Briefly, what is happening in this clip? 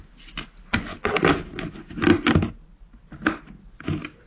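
Small plastic bucket with a snap-on lid being knocked, pushed about and handled while a Yorkshire terrier works at it to get her toy out: irregular hollow knocks and thunks with scraping and rustling.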